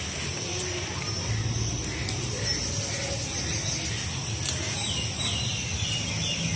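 Garden ambience: a steady high insect drone, with a bird giving a run of short falling chirps about five seconds in and a few faint clicks.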